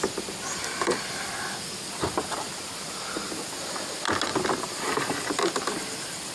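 Hollow knocks and clatter of a kayak paddle against the plastic kayak hull and gear as it is lifted and laid across the boat. There is one sharp knock about a second in, and a cluster of knocks around five to six seconds.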